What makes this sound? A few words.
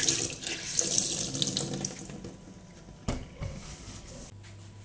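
water tap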